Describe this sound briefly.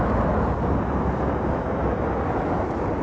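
Steady rumbling noise heard from inside a car cabin, with muffled, indistinct voices in it and two brief sharp clicks.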